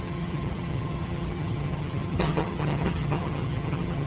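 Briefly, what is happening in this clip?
Interior running noise of a JR 205-0 series electric multiple unit: traction motors and wheels on rail, a steady rumble with a constant hum.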